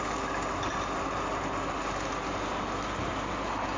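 Chopped onions sizzling in hot oil in a frying pan, a steady soft hiss that starts as they drop in.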